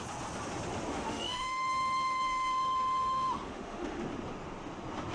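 A train running with a steady rushing noise, and a single train whistle sounding as one held note for about two seconds near the middle. A few faint clicks follow near the end.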